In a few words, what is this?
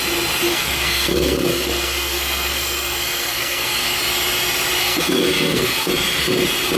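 hand mixer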